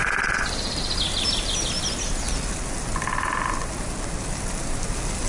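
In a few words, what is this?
frog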